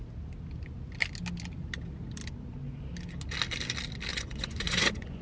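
Protein-bar wrapper crinkling and rustling in the hand: a few scattered crackles, then a dense run of crinkling from about three and a half to five seconds in.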